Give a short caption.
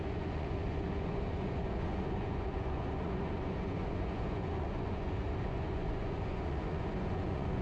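2006 Hummer H3, with its 3.5-litre inline-five engine, driving steadily across beach sand: an even engine drone mixed with tyre and wind noise.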